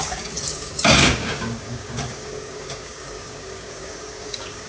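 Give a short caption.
Tap water running into a steel bowl in a stainless steel sink while fish pieces are rinsed by hand.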